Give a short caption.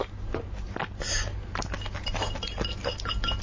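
Close-miked eating: soup and noodles slurped from the bowl's rim in a few long sips, with wet mouth clicks and chewing between them, and chopsticks clinking against the porcelain bowl. A steady low hum runs underneath.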